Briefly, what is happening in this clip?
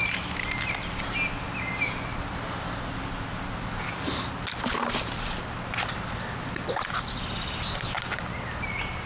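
Light handling sounds of food prep: scattered soft taps and clicks as pepper slices are laid on the pizza.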